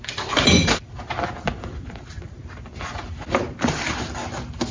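Irregular rustling and scuffing handling noises of a dirt bike seat cover being worked onto the seat, with a louder scrape about a second in.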